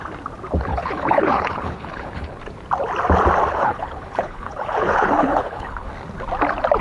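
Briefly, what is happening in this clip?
Kayak paddle strokes in the water.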